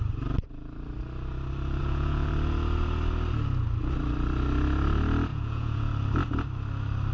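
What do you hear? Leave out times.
Yamaha Raptor 700R quad's single-cylinder four-stroke engine, with its freshly repaired exhaust, pulling hard under way. The revs rise and drop again and again as it is worked up through the gears.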